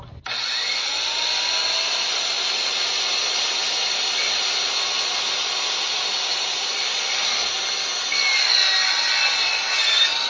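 Electric saw running and cutting a 45-degree angle through wooden baseboard, a steady whine that starts abruptly, grows a little louder near the end, then winds down.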